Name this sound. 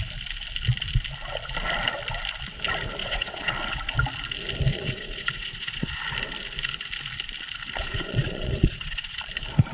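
water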